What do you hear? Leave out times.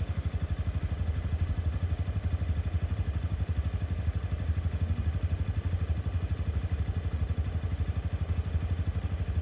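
A steady low rumble of a road vehicle's engine idling, unchanging throughout.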